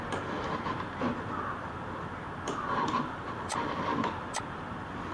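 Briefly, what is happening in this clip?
Computer mouse clicking a handful of times at irregular intervals, over near-silent room tone.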